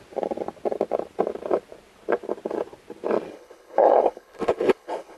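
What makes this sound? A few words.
scratching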